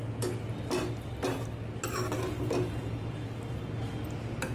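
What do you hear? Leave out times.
Metal ladle stirring thick curry in a steel kadai, scraping and clinking against the pan's sides.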